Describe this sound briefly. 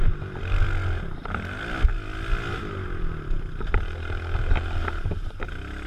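Kawasaki KLX110 pit bike's small four-stroke single-cylinder engine being ridden hard, its pitch rising and falling over and over as the throttle is opened and closed.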